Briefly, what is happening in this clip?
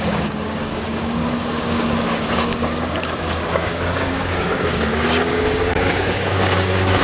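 1996 Kawasaki ZXi 1100 jet ski's three-cylinder two-stroke engine running at speed and growing louder as it approaches.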